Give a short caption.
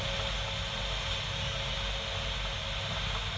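Inside a C-130 Hercules cargo hold in flight with the rear ramp open: the steady loud drone of its four turboprop engines mixed with rushing air.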